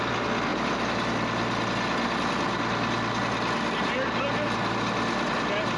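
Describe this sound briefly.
Large diesel engine idling steadily.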